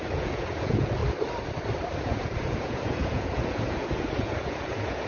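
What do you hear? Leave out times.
Small waves breaking and washing in over a shallow sandy shore: a steady hiss of surf, with wind rumbling on the microphone.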